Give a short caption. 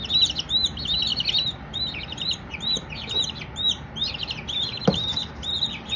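A group of Silkie chicks peeping continuously, many short high peeps overlapping one another.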